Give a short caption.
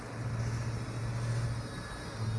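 ZIL-131 army truck's V8 petrol engine running as the truck drives past and turns, its note swelling and easing back several times with the throttle.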